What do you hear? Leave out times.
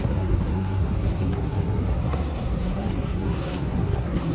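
Paper pages of a handmade junk journal rustling and brushing against each other as they are turned by hand.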